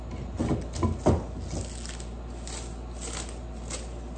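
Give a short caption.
Metal bar clamps being loosened and lifted off a glued wood block.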